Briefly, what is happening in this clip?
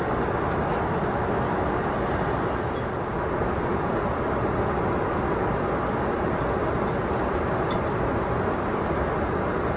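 Steady cabin noise of a Boeing 777-300ER in flight: the even rush of air and engine noise through the cabin.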